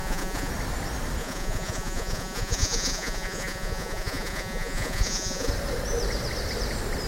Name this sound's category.
Soundscapes > Nature